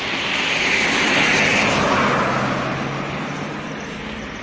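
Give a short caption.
A road vehicle passing by.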